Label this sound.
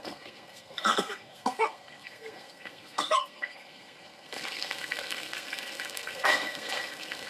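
frying food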